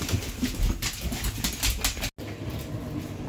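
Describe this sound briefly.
Dogs' claws clicking and tapping on a hard floor and their cot beds as several dogs move about, a quick irregular patter of ticks with some rustling.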